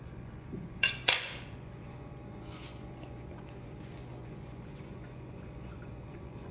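A metal spoon clinks twice, sharply, against a ceramic plate about a second in, just after a softer knock. A steady low hum runs underneath.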